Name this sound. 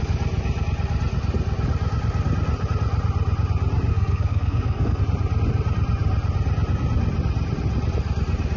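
motorcycle engine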